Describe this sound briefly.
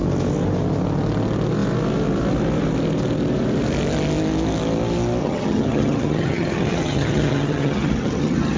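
Racing motorcycles passing one after another at speed, their engines running loud and continuous with notes that rise and fall in pitch as the bikes accelerate and go by.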